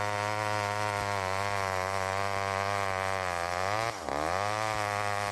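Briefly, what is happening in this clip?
McCulloch 10-10 Automatic two-stroke chainsaw cutting through a large log, running loud throughout, its engine pitch rising and falling as it works in the cut.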